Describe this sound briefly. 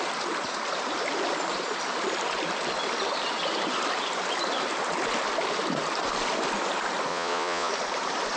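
Shallow trout river flowing over a stony riffle: a steady rush of water that swells briefly a few times.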